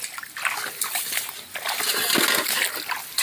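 Feet wading and splashing through shallow muddy water in irregular steps, with a louder splash about two seconds in.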